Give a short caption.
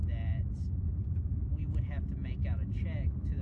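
Steady low rumble of a moving car heard from inside the cabin, with a person talking over it on and off.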